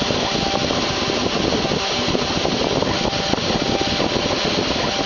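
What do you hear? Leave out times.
CNC router spindle running steadily at high speed while a 0.38 mm (0.015 in) three-flute tapered stub end mill mills traces into a copper-clad circuit board at 46 inches per minute. It is a continuous loud whir with faint steady tones.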